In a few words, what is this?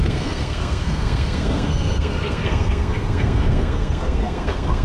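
wind noise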